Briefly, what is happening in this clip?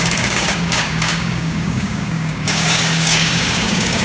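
Lamborghini Aventador Roadster's V12 running at low revs as it drives slowly by.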